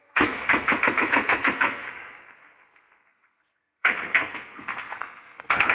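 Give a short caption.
Heavy gunfire: several single shots.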